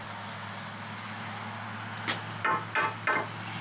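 A steady low hum, with four short knocks in quick succession in the second half.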